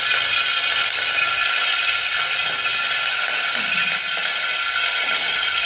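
Cooking oil heating in an aluminium pot on a gas burner, sizzling steadily, a sign of a little water in the oil.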